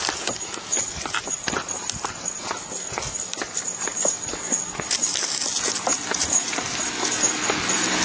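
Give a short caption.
Footsteps of a person walking on a lane, with irregular clicks and knocks from the handheld camera.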